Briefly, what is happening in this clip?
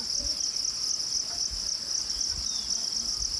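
Insect chorus: a steady, high-pitched, rapidly pulsing buzz, with faint distant voices now and then.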